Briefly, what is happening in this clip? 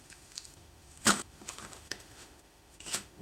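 Scrap-wood boards of a mold box being pulled away from a cured Dragon Skin 30 silicone block by hand: a few sharp wooden clacks.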